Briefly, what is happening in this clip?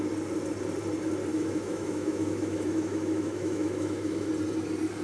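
Siemens front-loading washing machine running a wool 40° program: a steady motor and drum hum with a light wash of water noise.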